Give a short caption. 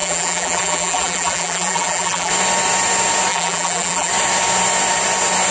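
Hot air rework gun blowing steadily onto a circuit board to desolder a power switch: an even airflow hiss with a faint steady hum.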